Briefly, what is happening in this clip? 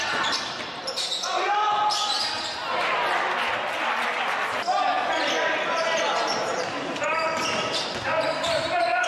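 Basketball game in a gym: the ball bouncing on the wooden court in repeated sharp knocks, mixed with players' shouting voices and short squeals, all echoing in the hall.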